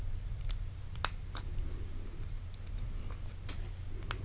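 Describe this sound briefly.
Light, irregular clicks of a small metal tool working at the retaining clip on the back of a brass padlock key cylinder, the clip refusing to come off.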